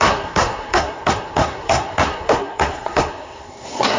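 Metal-on-metal hammering: the poll of a hatchet strikes a screwdriver driven into a block of beeswax to split off chunks. About three sharp blows a second for three seconds, a short pause, then one more blow near the end.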